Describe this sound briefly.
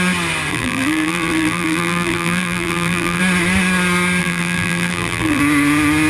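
Quad bike engine at full throttle, accelerating up through the gears.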